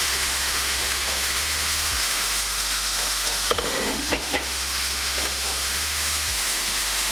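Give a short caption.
Pieces of salted fish sizzling steadily as they fry in oil in a non-stick frying pan.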